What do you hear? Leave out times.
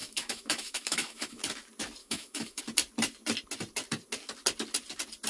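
Hand hoe chopping repeatedly into red clay soil, with loose earth crumbling and scattering.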